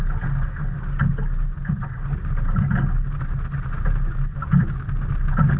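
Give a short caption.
Wind rushing over the microphone and water slapping against the hull of a small fishing boat, with frequent irregular low thumps.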